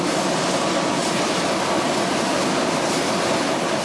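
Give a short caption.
Machinery of a wood pellet and briquette processing line running steadily, with a fast, even rhythmic pulse in the noise.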